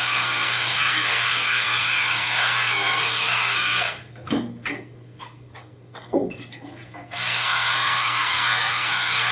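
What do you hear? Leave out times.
Electric pet-grooming clipper running with a steady buzz as it shaves a dog's coat.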